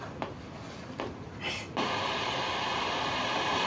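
A few clicks from a portable radio being handled and switched, then about two seconds in the radio starts giving out a steady static hiss with no station coming through.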